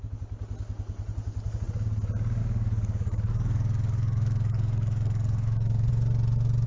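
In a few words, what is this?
ATV engine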